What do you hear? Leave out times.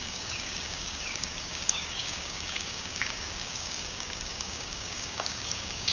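Steady rain, with many small drop ticks scattered through it and faint short falling chirps now and then.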